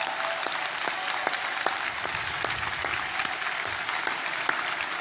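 Crowd applauding, a soft even patter, with one set of loud, sharp claps near the microphone standing out at a steady beat of about two and a half a second that stops near the end.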